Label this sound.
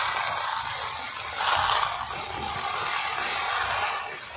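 grains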